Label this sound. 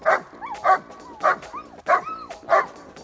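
dog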